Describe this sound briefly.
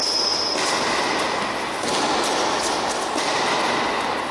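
Tennis ball struck by rackets and bouncing on an indoor hard court during a rally.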